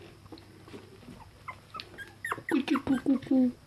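Three-week-old Toy Fox Terrier puppy whimpering: a quick run of five or six short, high cries starting about two and a half seconds in.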